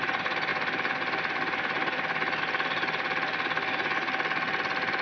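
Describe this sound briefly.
Home-movie film projector running steadily: an even mechanical whir with a constant tone through it.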